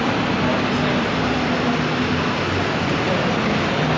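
Steady city traffic noise from passing road vehicles, with a low engine hum through the first half.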